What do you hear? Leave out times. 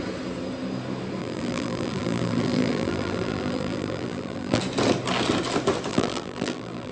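Dyson DC04 De Stijl upright vacuum cleaner running steadily while sucking fluff and grit off a carpet, with scattered crackles.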